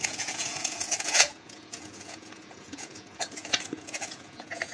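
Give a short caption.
Motorcycle inner tube and tyre being worked by hand onto a spoked wheel rim.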